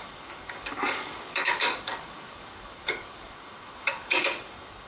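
Spanner working the mounting nut of a Dumore No. 44 tool post grinder as it is slackened: scattered sharp metallic clicks and clinks, some single and some in quick clusters, about a second apart.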